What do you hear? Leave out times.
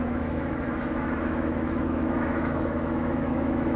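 Outdoor field recording: faint background noise with a steady high-pitched whine.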